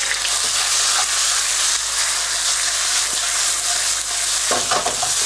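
Strips of chicken breast sizzling steadily in hot oil in a non-stick frying pan. Near the end a spoon stirs the chicken, clattering and scraping against the pan a few times.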